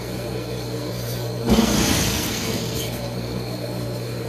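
Juki DDL single-needle industrial lockstitch sewing machine: its motor hums steadily, and it stitches in a short run near the middle while a knit side seam is sewn.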